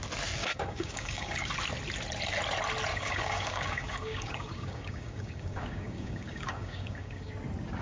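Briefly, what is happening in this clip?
Liquid pouring and splashing in uneven stretches.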